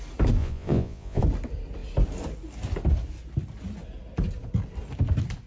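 Footsteps on a floor: a run of irregular thuds and knocks, one or two a second, the loudest about half a second in.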